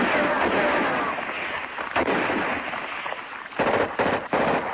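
Rifle gunfire: a loud burst of shots at the start, another shot about two seconds in, then a quick string of four shots near the end.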